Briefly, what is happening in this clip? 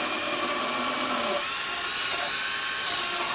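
Chainsaw cutting down through the curved edge of a very thick wooden slab, its whine wavering in pitch as the chain bites.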